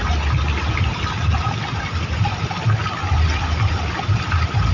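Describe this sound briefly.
Shallow ditch water running and trickling, a steady wash of noise, under an uneven low rumble.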